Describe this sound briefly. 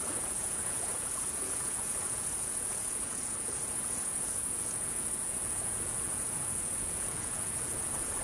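Crickets chirping in a steady, high-pitched chorus that never lets up, over a soft even hiss.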